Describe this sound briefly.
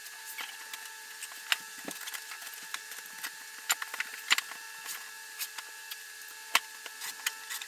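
Large cardboard shipping box being handled and opened by hand: scattered crackles, taps and knocks of cardboard at irregular intervals.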